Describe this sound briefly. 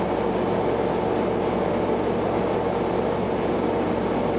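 Optare Solo bus heard from inside the saloon while under way.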